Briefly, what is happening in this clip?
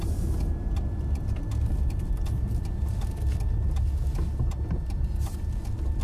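Taxi ride heard from inside the cabin: a steady low road-and-engine rumble with scattered small rattles and clicks, and a faint steady high whine over it.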